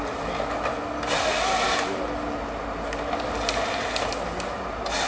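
Forestry harvester processing a felled stem: its engine and hydraulics drone steadily, with a louder rushing noise from the harvester head about a second in and again near the end.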